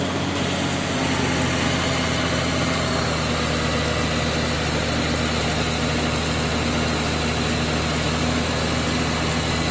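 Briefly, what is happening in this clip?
Bulldozer diesel engine running steadily while working, heard close from the operator's seat beside the exhaust stack.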